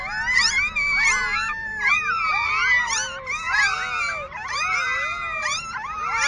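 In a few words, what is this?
puppies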